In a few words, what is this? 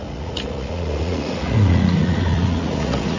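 engine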